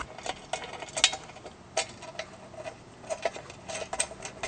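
Small bolts and washers clicking and tapping against the metal panels of a turbo heat shield as they are fitted and threaded in by hand: light, irregular clicks.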